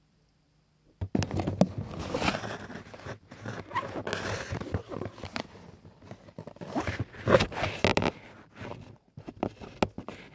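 Irregular rustling and crinkling of a cardboard box and paper leaflet being handled close to the microphone, starting after about a second and a half of near silence.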